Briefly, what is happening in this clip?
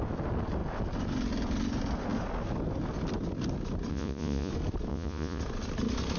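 Enduro dirt bike engine running at low revs over rough ground.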